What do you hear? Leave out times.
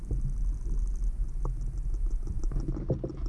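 Muffled low rumble of water heard through an underwater camera.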